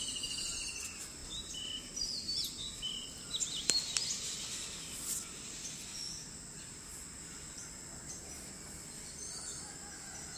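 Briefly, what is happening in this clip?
Birds chirping and calling over a steady high-pitched whine, with a few sharp clicks from small plastic parts being handled.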